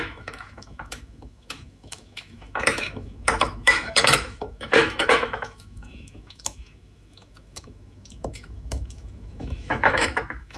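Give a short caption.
A spoon clicking and tapping against glass bowls as chopped nuts and fruit are spooned into a bowl of falooda custard. There are three short bursts of quick clicks with near quiet between them.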